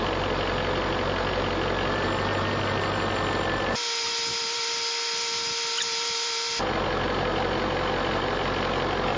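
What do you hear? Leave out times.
Petrol car engine idling steadily.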